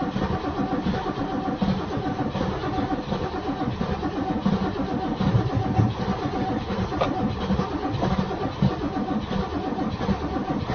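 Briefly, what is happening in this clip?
NASCAR stock car V8 engine running.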